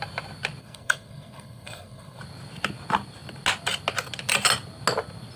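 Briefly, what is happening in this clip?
Irregular metal clicks and taps of a screwdriver working at the spring-loaded shoes of a Honda Vario scooter's centrifugal CVT clutch.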